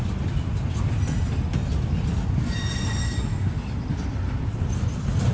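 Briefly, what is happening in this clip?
Double-stack intermodal container cars rolling past close by: a steady, loud low rumble of wheels on rail.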